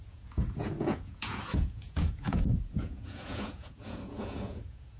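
A cardboard board book being closed and set down by gloved hands: a series of soft knocks and rustles of handling, loudest about two and a half seconds in.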